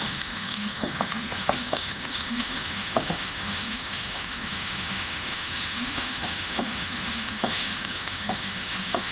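Sliced onion, carrot and red pepper strips sizzling steadily in hot oil in a nonstick wok, stirred with a slotted spatula, with a few light clicks as it moves through the pan.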